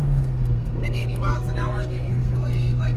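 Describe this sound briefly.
Turbocharged 1.8-litre Mazda BP inline-four of an NA Miata heard from inside the cabin while driving, holding a steady engine note.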